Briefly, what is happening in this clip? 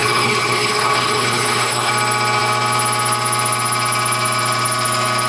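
CNC milling machine spindle running a small disc side cutter through aluminium, machining a model-engine connecting rod: a steady machine hum and whine.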